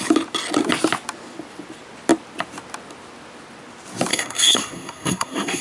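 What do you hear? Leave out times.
Cleaning rod with a cloth patch pushed in and out of a Smith & Wesson 360 revolver's cylinder chambers: irregular scraping, rubbing and light clicks of the rod against the metal.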